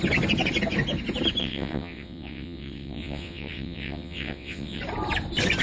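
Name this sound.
chicken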